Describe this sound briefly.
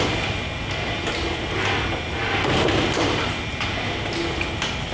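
A 4-metre biped humanoid robot side-stepping.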